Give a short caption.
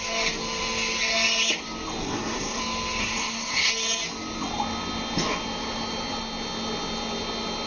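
Water-cooled 2.2 kW spindle of a 6040 CNC mill cutting a thin aluminium plate under water flood coolant: a steady spindle whine, with harsher bursts of cutting noise that come and go several times as the cutter moves through the metal.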